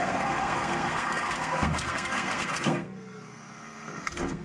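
A self-propelled howitzer's gun mechanism runs with a fast mechanical rattle. It starts abruptly, stops after about three seconds, and leaves a softer hum with a sharp click near the end, as the gun is worked before firing.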